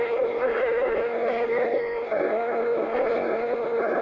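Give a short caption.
MTH RailKing O-gauge Mallet steam locomotive and its train rolling past on three-rail track: a steady running whir of the motor and wheels, with light clatter over the rails.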